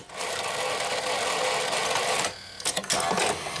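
Sony SL-5000 Betamax VCR's tape-loading mechanism running after eject is pressed: a click, then a small motor whirring steadily for about two and a half seconds as the tape unthreads from the head drum, then a few clicks near the end.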